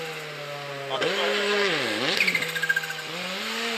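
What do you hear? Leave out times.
Rally car engine revved up and down again and again, its pitch rising and falling in repeated bursts, as the car works to drive out after sliding off the snowy stage into the trees.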